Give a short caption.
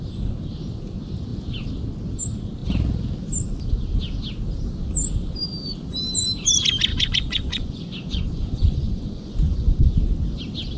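Small songbirds calling.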